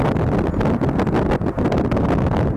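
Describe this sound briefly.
Strong wind buffeting the microphone: a loud, continuous rumble with brief dips in level now and then.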